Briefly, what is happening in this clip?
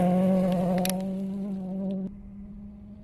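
Ford Fiesta RRC rally car's engine revving hard on a sand and gravel stage, its pitch rising and falling with throttle and gear changes.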